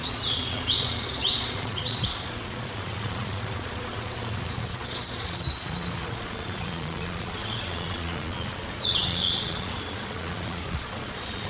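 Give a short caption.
Small birds chirping and singing.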